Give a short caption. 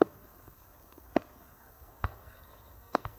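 Aerial fireworks going off in the distance: about a dozen short, sharp pops at uneven intervals, some in quick pairs.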